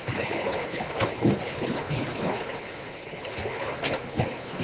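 Water splashing and sloshing as an Asian elephant moves about in a bathing pool, over the steady run of water pouring in from a hose, with a few louder splashes.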